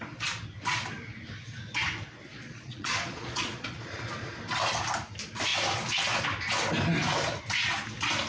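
Jets of milk squirting into a pail as a cow is milked by hand: a hissing spurt with each squeeze, about two a second at first, coming thicker and almost continuous from about four and a half seconds in.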